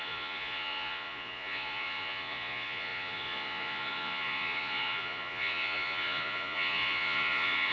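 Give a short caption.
HO scale model locomotive's DCC sound decoder playing a diesel engine sound through its small onboard speaker, over the rolling of model freight cars on the track.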